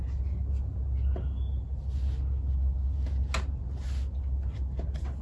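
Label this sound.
rifle shot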